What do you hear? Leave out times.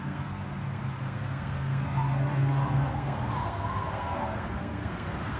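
Road traffic.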